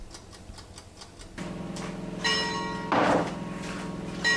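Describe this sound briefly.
Fast, even ticking, like a kitchen timer counting down.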